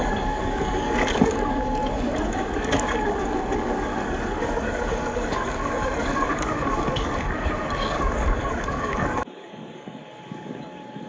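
Electric RC crawler's brushed 550 motor and geared drivetrain whining as it drives, the pitch rising and falling with the throttle. The sound drops away abruptly about nine and a half seconds in, leaving only a faint steady whine.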